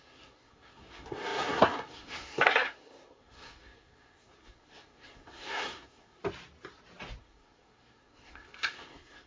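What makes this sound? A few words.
ratchet wrench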